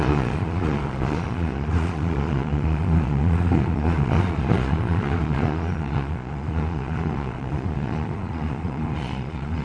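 Double-stack intermodal freight cars rolling across a steel truss railroad bridge: a steady low rumble of wheels on rail with faint scattered clicks, growing slightly quieter in the second half as the end of the train passes.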